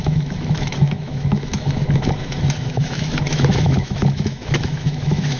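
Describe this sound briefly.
Mountain bike riding over rocky dirt singletrack: the tyres running on dirt and the bike rattling and knocking over rocks and roots, over a steady low rumble.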